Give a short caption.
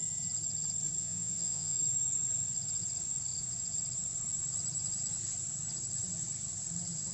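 Forest insects buzzing: a steady high-pitched drone with a softer, evenly repeating chirp beneath it, over a continuous low rumble.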